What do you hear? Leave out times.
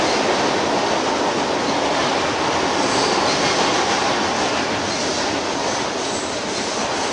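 Freight train cars rolling past on the rails: a steady rushing clatter, with short high wheel squeals a few times.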